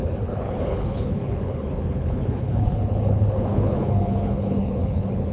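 Passenger train running, heard from inside the carriage: a steady rumble with a low hum underneath.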